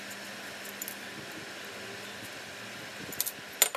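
Small metal parts of a kart engine reed cage being handled and set down on a steel workbench, giving a few sharp light clicks near the end, over a steady workshop hum.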